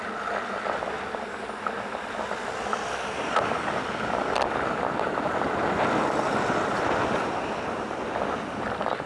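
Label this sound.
wind noise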